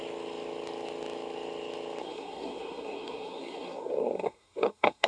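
Small electric sprayer pump running with a steady hum while it primes, then shutting off about four seconds in. A few short clicks follow near the end.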